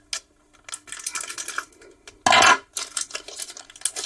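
Foil trading-card pack wrapper crinkling and tearing as it is cut open with scissors and pulled apart by hand. There is one short, louder sharp noise about halfway through.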